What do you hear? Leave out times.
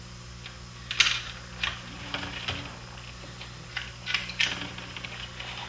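Irregular small clicks and taps of plastic and metal parts as a cassette deck's tape transport mechanism is handled and lifted out of its chassis.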